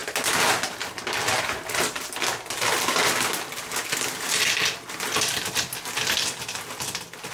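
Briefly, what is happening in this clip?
Frozen berries clattering and rattling into a Ninja blender's plastic cup as they are poured from a plastic pouch, mixed with crinkling plastic bags.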